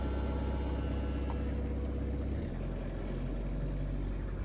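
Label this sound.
loader engine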